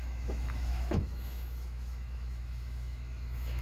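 Rear side door of a 2014 Lexus GX 460 shut once, a single loud thud a little over half a second in, over a steady low hum.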